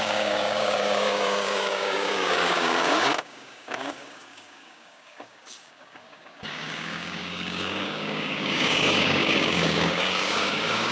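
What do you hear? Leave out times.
Semi truck diesel engine pulling a weight-transfer sled under full load, its pitch climbing and dipping.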